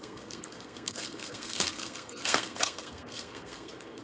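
Foil wrapper of a hockey trading-card pack crinkling and tearing as it is pulled open by hand and the cards slide out, in several short bursts from about a second in.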